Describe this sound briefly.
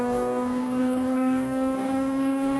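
Yamaha R6 sport bike's 600 cc inline-four engine on a motorcycle chassis dyno, making a pull under load. Its pitch climbs slowly and steadily through the revs in one long sweep, with no gear change or let-off.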